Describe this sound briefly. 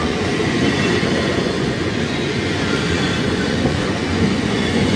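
Intermodal container freight train rolling past at close range: a steady rumble of wheels on rail with thin, high squealing tones from the wheels.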